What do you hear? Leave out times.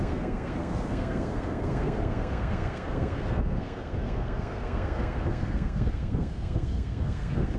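Strong wind buffeting the microphone over surf breaking and churning against the rocks, rising and falling in gusts and swells.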